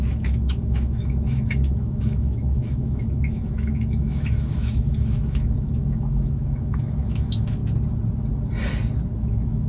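Close-up chewing of a soft, gooey caramel-soaked cake: small wet mouth clicks and smacks scattered throughout, with two longer soft hisses about four and a half and nine seconds in, over a steady low hum.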